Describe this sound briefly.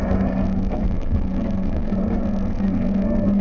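Buggy engine running at a steady speed under way, a constant hum over a heavy low rumble.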